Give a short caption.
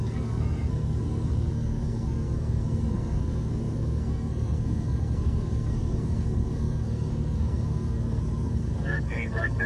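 Steady low rumble of a truck driving along a road, heard from inside the cab: engine and road noise running evenly throughout.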